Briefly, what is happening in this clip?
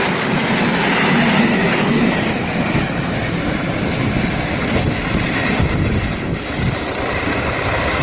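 A diesel-hauled passenger train passing at speed.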